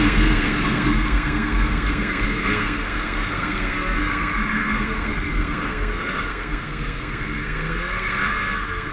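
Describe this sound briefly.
Two-stroke 800 snowmobile engine running hard at speed, heard from on board the 2001 Polaris RMK 800, with wind and track rush.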